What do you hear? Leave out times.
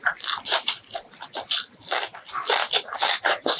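Close-miked eating sounds of beef tripe curry with rice: wet chewing and lip-smacking in fast runs of sharp clicks, with a few short pauses.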